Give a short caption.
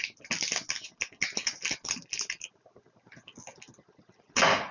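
Homemade popsicle-stick catapult bound with tape being tested: a run of rapid clicks and creaks as the stick arm is handled and drawn back.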